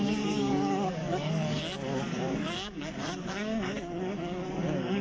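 Motocross bike engines revving up and dropping back as the bikes ride the course: a buzzing that keeps rising and falling in pitch.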